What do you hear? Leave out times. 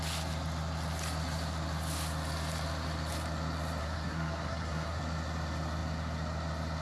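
Small crawler bulldozer's diesel engine running steadily with a low, even drone while the machine pushes an uprooted tree.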